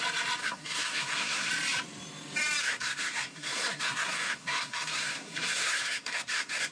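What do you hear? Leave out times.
Dremel rotary tool on a flex shaft with a Kutzall carving burr, grinding into wood. Its whine wavers up and down in pitch as the burr bites and eases, with several brief breaks.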